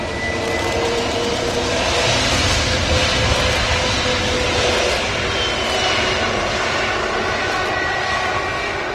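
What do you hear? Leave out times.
Airbus A321neo jet engines running as the airliner taxis on the runway.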